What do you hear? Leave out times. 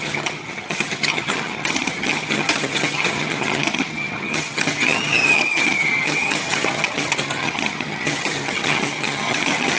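Aerial fireworks display.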